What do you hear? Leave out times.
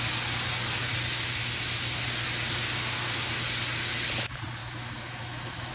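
Shrimp sizzling in hot oil in a frying pan.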